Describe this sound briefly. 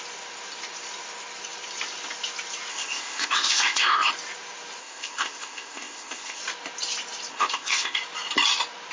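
Stainless steel pots being scrubbed and handled in a kitchen sink.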